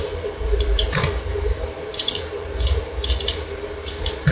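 Computer mouse clicks and keyboard keystrokes, faint and scattered, single and in small clusters, as values are entered in a software dialog.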